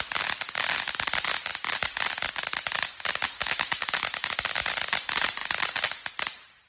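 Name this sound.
firework fountain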